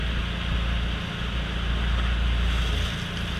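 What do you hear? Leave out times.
A fishing boat's engine runs steadily, with a low rumble and a hiss of wind and water over it.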